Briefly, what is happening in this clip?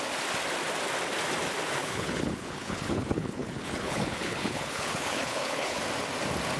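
Open-ocean waves rushing and splashing past the hull of an RM 8.90 sailing yacht under way, with wind buffeting the microphone in irregular gusts.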